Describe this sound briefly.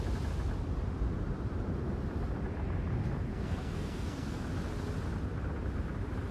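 Ocean surf.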